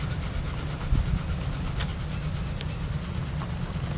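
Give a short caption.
Handheld camera-handling noise as palm fronds brush past the microphone.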